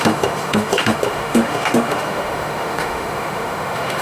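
Selmer Chorus 80J trumpet's Monel piston valves being worked by hand, making a quick run of clicks and short pops, with one more click about three seconds in. The valves are tight-fitting, with great compression.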